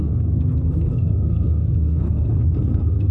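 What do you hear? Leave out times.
Steady low rumble of a car's engine and tyres heard from inside the cabin while driving, with a few faint ticks over it.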